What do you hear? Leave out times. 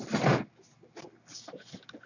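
Cardboard boxes being pulled from a stack and handled: irregular knocks, scrapes and thumps.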